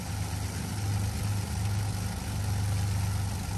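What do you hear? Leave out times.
de Havilland Mosquito's Rolls-Royce Merlin V12 engines running steadily at idle, a loud, low, pulsing drone.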